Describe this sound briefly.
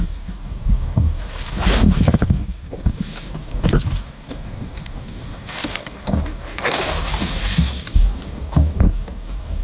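Kayak on the water.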